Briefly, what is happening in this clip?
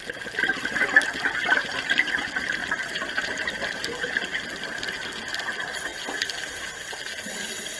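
Underwater water noise.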